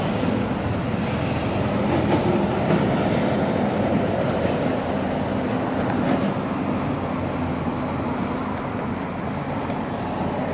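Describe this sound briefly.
Road traffic passing close by: cars.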